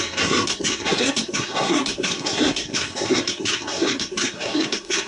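Large-flywheel stationary engine driving a water pump, running slowly with a steady chugging beat of about two thuds a second.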